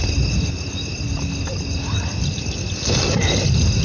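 Crickets chirping in a steady, continuous chorus. There is a faint click near the start and some soft rustling about three seconds in.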